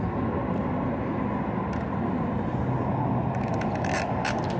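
Steady traffic noise, with a few short crackles of a plastic water bottle being handled about three and a half seconds in.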